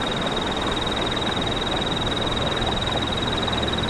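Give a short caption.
Night insect chorus: a steady, unbroken high-pitched trill over a soft even hiss.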